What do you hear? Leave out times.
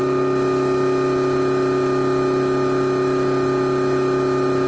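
Telehandler engine running at a steady speed, heard close up from the machine itself.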